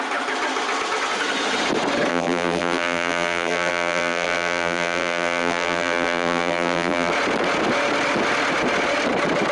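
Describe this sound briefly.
A short steady tone.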